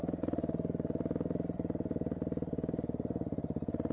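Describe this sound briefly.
Yamaha YZ250F dirt bike's single-cylinder four-stroke engine running steadily under way.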